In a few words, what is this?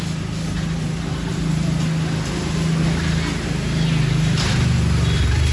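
engine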